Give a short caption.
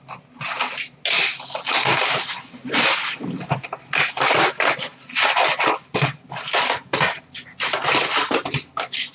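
A cardboard box of sealed trading-card packs being torn open and its packs pulled out and handled: a run of irregular rustling, crinkling and tearing noises.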